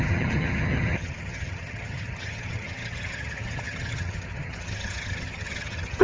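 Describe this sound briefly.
Steady rush of a river's rapids.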